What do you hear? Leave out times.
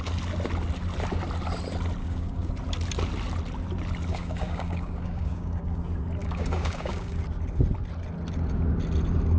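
A hooked smallmouth bass splashing at the water's surface as it is reeled in to the rocky shore, in several bursts of splashing over a steady low hum.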